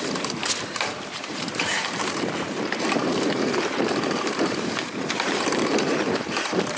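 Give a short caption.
Mountain bike rolling fast over a dirt singletrack, heard through a camera mounted on the bike.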